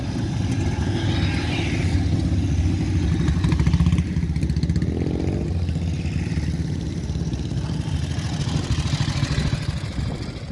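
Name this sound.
motorcycle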